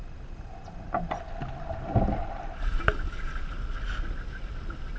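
Wind buffeting the microphone, with faint water sounds and a few light taps; it cuts off suddenly near the end.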